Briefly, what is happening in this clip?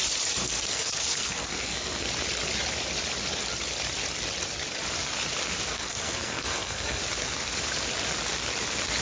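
Steady rain falling.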